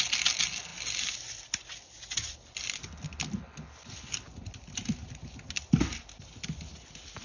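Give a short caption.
A gloved hand crumbling and crushing clumps of pink cleaning powder in a glass bowl, with soft scattered crunches and crackles.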